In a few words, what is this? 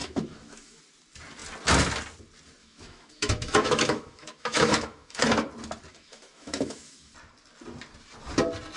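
scraping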